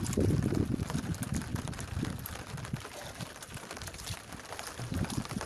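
Water sloshing and splashing around a small fishing boat at sea, full of small sharp drips and splashes, with uneven gusts of wind rumbling on the microphone.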